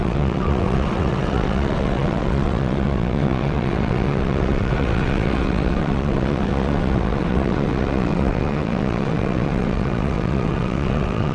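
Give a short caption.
Steady vehicle engine drone and road noise from riding through city traffic, with wind rumbling on the microphone.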